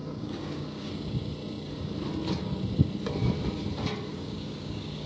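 Cutting torch hissing steadily as it cuts through a mobile home's steel frame, with a few sharp clicks about halfway through. The thin, weathered steel is cutting easily.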